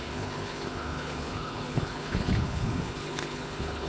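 Steady low background hum, with a single sharp click about two seconds in.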